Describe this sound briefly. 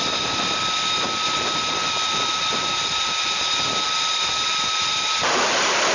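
F-35C Lightning II's F135 turbofan engine: a whine with steady high turbine tones, switching abruptly to a loud, steady roar of the engine run up to full power for a catapult launch.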